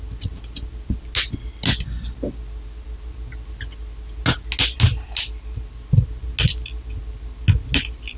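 Small sharp clicks of a plastic pry pick popping flex cable connectors, the battery cable first, off a smartphone's circuit boards. A few scattered clicks, then a quick run of four about halfway through and two more near the end.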